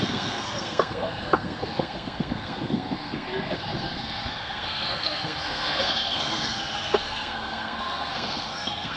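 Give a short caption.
Electric RC off-road trucks racing on dirt. Their motors whine, rising and falling as they accelerate and brake, over tyre noise, with occasional sharp knocks from landings and hits.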